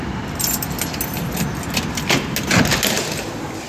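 Keys jangling: a run of light, metallic jingling clicks with some rustling, over a low steady rumble.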